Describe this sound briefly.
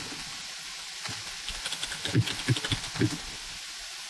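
Das Keyboard 4 Ultimate mechanical keyboard being typed on in short, irregular runs of faint keystrokes.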